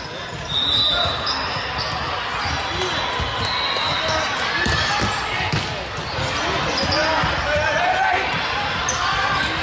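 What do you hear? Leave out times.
Volleyball gym in a large echoing hall: players' voices and shouts, short high sneaker squeaks on the hardwood court, and balls bouncing and being struck.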